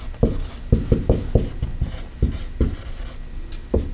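A marker writing on a board: a quick, irregular series of short strokes.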